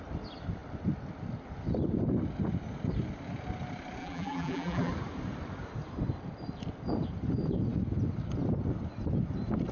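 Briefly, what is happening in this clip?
Wind buffeting the microphone of a camera riding along on a moving bicycle, a low uneven rumble that swells and dips. Short high chirps come and go faintly above it.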